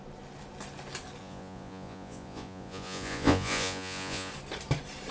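Burger being eaten close to the microphone: soft chewing and food-handling noises, with a brief louder rustle about three and a half seconds in and a small click about a second later.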